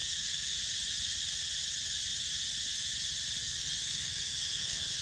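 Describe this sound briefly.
Dense insect chorus droning steadily at a high, unchanging pitch.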